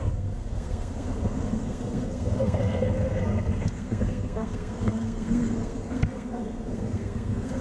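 Honey bees buzzing in and around their nest in a hollow tree trunk: a steady, wavering hum.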